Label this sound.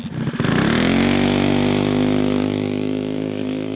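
go-kart engine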